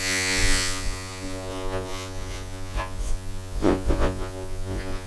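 Soft rustling for about a second, then a few scattered light clicks and taps: card boxes and packaging being handled on a tabletop.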